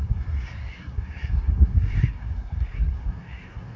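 Mallard ducks quacking faintly in a steady string of short calls, about two a second, over a loud low rumble on the microphone.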